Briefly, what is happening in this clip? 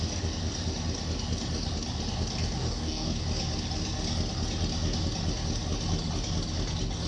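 Chevy 350 V8 of a 1958 Chevy Viking truck running steadily at low speed while the truck rolls slowly out of the garage, a low exhaust note with an even firing pulse and no revving.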